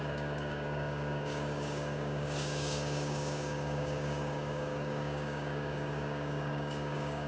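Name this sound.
fan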